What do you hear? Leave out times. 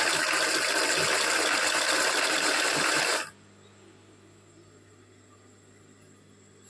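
Sewing machine stitching at a steady fast speed during free-motion embroidery, filling petal shapes with thread.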